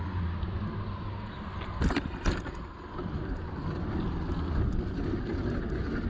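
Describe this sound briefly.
Wind rumbling on the microphone with road and tyre noise from a moving bicycle.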